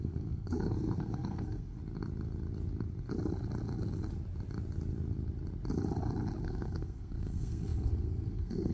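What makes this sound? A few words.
cat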